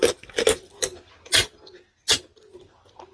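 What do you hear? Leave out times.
Close-up crunching and chewing of young green tamarind pods dipped in plara sauce, in irregular bites with wet mouth clicks.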